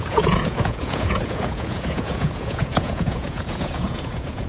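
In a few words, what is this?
horse hooves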